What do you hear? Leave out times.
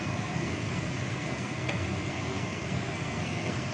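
Ground chilli and spice paste sizzling steadily as it fries in oil in a wok.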